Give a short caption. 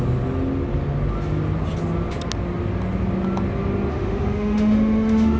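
Interior sound of a Class 197 diesel multiple unit.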